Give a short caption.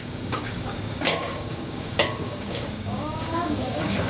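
Stir-frying rice vermicelli and cabbage in a wok: a steady sizzle, broken by repeated scrapes and knocks of a metal spatula against the wok as the noodles are tossed.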